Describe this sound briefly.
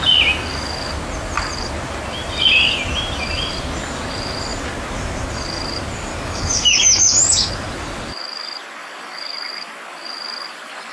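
Bee-eater calling: scattered short chirps.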